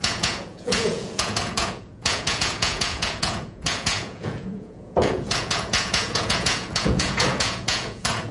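Rapid series of sharp, hard clacks, several a second, in runs broken by short pauses.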